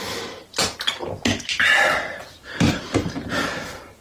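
A man drinking from a plastic sports bottle and breathing hard between swallows, winded from exercise, with a few sharp clicks as the bottle is handled.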